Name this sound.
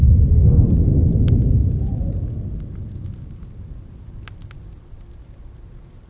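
thunder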